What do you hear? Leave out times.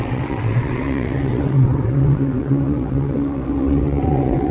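An emergency vehicle's siren wailing.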